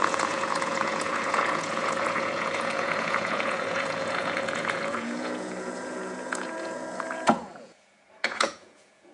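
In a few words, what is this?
water pouring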